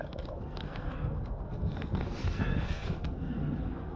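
Wind rumbling on the microphone, a steady low noise with a few faint clicks.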